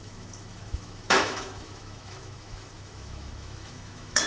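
A metal spatula clatters and scrapes against a metal kadai twice, about a second in and again near the end; the second time it rings briefly. Underneath is the faint, steady sizzle of the curry reducing over the flame.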